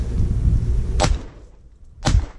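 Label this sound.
shotgun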